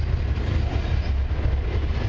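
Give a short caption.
Canadian Pacific Expressway train of semi-trailers on low flatcars rolling steadily past at speed: a continuous noise of wheels on rail, heaviest in the deep low end, holding an even level throughout.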